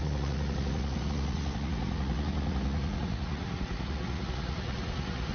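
Car engine and road noise while driving, a steady low drone that turns rougher and more uneven about three and a half seconds in.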